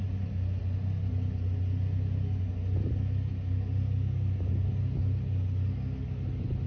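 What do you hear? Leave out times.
The Dodge Ram SRT-10's Viper 8.3-litre V10 idling with a steady, deep rumble.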